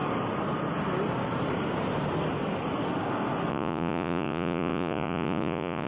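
Steady city street traffic noise: a dense, unbroken wash of passing vehicles' engines and tyres, including motorcycles and cars.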